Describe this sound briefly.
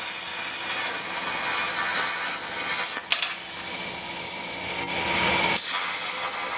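Plasma torch on a Vernon Tool MasterPipe Mini CNC pipe profiler cutting through pipe: a loud, steady hiss.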